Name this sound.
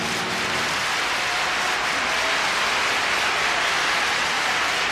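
audience applause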